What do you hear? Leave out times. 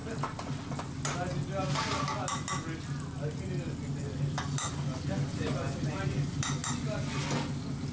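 Curries sizzling in pans over high gas flames, with a spoon stirring and tapping against the metal pans over a steady low drone from the range and extraction hood.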